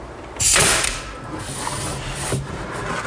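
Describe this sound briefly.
A few sharp wood knocks as a pine rail is set into the chest frame.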